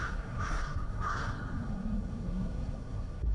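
A crow cawing faintly three times in quick succession, each caw short and falling slightly in pitch.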